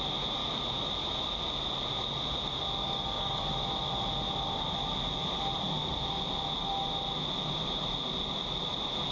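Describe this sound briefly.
Vertical wind tunnel for indoor skydiving running at flying speed: a steady loud rush of air, with a constant high whine on top.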